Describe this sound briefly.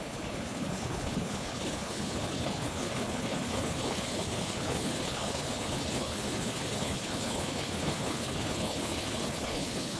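Waterfall cascading over rocks into a rocky creek.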